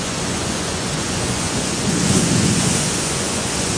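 Wind and waves on a lake: a steady rushing noise that swells for about a second midway.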